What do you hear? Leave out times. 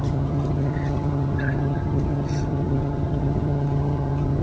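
Jet airliner's engines running at steady low power as it taxis, heard from inside the cabin over the wing: a constant low rumble with several steady humming engine tones.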